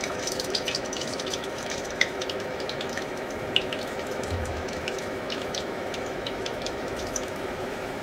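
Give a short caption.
Hot oil faintly sizzling with scattered sharp crackles and pops as chicken lollipops deep-fry.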